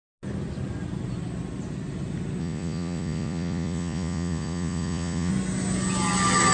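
Model PZL-104 Wilga RC plane's motor and propeller droning in low flight, starting about half a second in and growing louder as it comes close, with its pitch dropping as it passes near the end.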